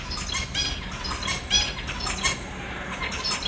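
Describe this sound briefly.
Pet finches calling.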